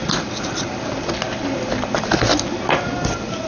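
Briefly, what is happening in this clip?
Scattered small clicks and knocks of puzzle-cube pieces being handled and pressed into a partly taken-apart cube.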